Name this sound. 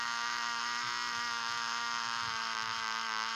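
model engine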